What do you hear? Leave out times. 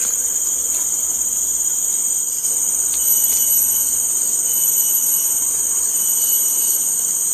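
A steady, high-pitched chorus of insects.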